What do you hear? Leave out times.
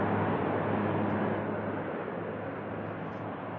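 Four turboprop engines of a C-130J at high power during its landing roll, their propellers reversed to brake and blasting up dust: a steady deep propeller drone under a loud rushing noise.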